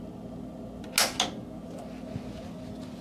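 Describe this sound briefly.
Piezo igniter on a Rheem natural gas water heater's Resideo gas control valve clicking as it is pressed over and over to light the pilot.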